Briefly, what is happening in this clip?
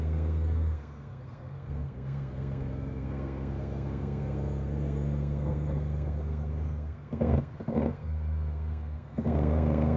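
Western Star dump truck's diesel engine heard from inside the cab, pulling steadily.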